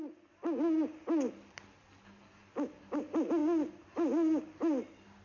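Pigeon cooing: several runs of short, low coos, each note rising and falling in pitch, with a brief sharp click about one and a half seconds in.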